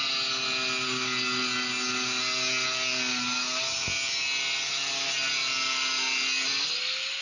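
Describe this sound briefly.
Electric angle grinder running continuously and grinding into wooden boat-frame timber. Its motor whine sags in pitch each time the disc is pressed into the wood and climbs back when it is eased off, several times over.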